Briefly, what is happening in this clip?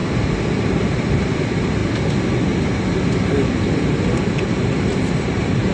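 Steady drone of aircraft engines and rushing air heard from inside the cabin during flight.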